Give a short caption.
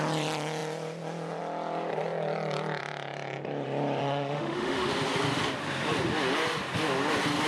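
Historic rally cars at full speed on a tarmac stage.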